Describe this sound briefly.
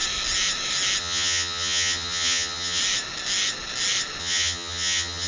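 Meimuna cicada (silver-bellied cicada) singing.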